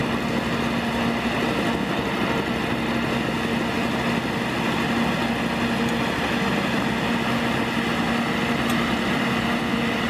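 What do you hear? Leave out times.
Engine of a Maxxi WD3100 crawler rotary tiller (rotavator) running steadily under load while it tills a flooded rice paddy, with an even, unbroken drone.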